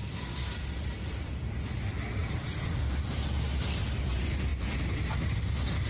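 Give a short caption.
Loaded Herzog ballast cars rolling past close by.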